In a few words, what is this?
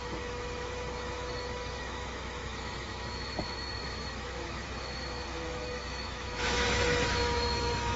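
vacuum cleaner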